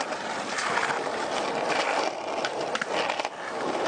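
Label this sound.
skateboard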